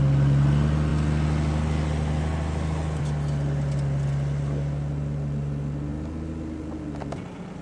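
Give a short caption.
Jeep Grand Cherokee's engine working under load as it climbs a steep sandy slope off-road.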